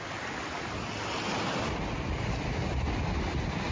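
Sea waves washing on a beach, with wind buffeting the microphone; a wave surges louder about one and a half seconds in.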